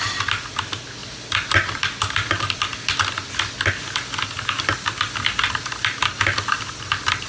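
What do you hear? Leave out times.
Fast typing on a Royal Kludge RK61 60% mechanical keyboard: quick runs of keystroke clicks broken by short pauses.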